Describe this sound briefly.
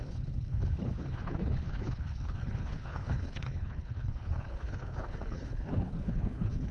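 Wind buffeting the microphone of a camera on a mountain bike descending dirt singletrack, over the rumble of the tyres rolling on dirt and scattered clicks and rattles from the bike.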